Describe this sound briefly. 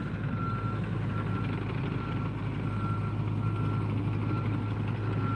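John Deere compact excavator's diesel engine running steadily.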